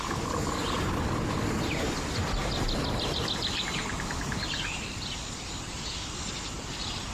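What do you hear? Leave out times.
Island nature ambience.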